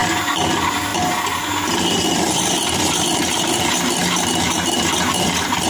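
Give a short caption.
Electric hand mixer running steadily, its wire beaters whipping egg and oil into mayonnaise in a ceramic bowl.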